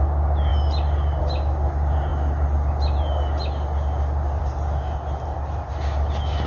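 A bird chirping over and over in short, falling chirps, over a steady low hum. A single sharp click comes near the end.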